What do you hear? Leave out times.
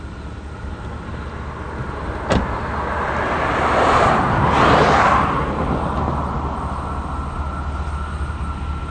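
Union Pacific double-stack freight train, led by several diesel locomotives, approaching on a curve: the engine rumble and rail noise grow steadily louder, with a thin high steady whine over them.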